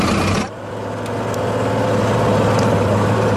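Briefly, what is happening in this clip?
Diesel engine of an off-road trial truck working under load as it climbs loose sand, running steadily.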